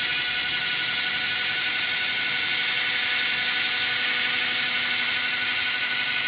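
A machine running steadily: a continuous mechanical drone with a high whine, holding the same pitch and level throughout.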